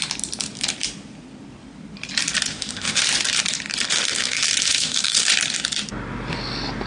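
Plastic film of a processed cheese slice crinkling as it is handled and peeled away: a short bout of crackling, then a longer one after a brief pause.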